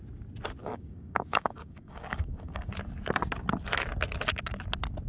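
River pebbles clicking and scraping against one another as a gloved hand digs through gravel and sand. A run of sharp clacks, a few at first, then busier from about halfway through.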